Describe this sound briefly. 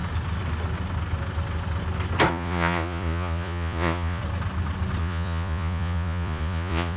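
Diesel dump-truck and excavator engines running steadily.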